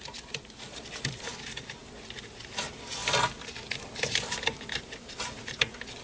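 Hands working a new ABS wheel speed sensor's wiring and plastic connector into place at the vehicle harness: scattered light clicks, taps and rustling, with a sharper click shortly after the start and another near the end.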